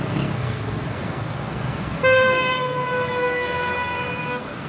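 A vehicle horn sounds one long steady note of a little over two seconds, starting about two seconds in, over a steady rush of background noise.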